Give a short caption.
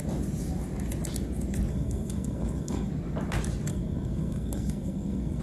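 Steady low room hum with scattered, irregular small clicks and taps.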